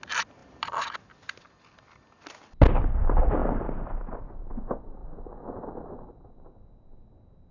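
A demolition charge destroying a landmine in place goes off about two and a half seconds in: one sudden loud blast, then a low roar that dies away over about four seconds, with a few scattered cracks. Before it, a few short sharp clicks as the electric blasting machine is worked.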